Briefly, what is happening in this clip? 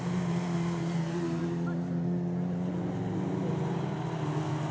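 Modstox stock cars racing on a dirt oval. Several engines run together, their note rising and falling as the cars accelerate and pass.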